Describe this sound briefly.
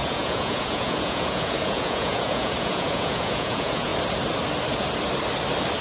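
Waterfall and its stream: water pouring and rushing steadily over rock ledges, an even rush with no change.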